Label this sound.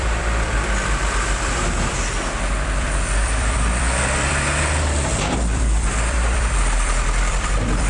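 dump truck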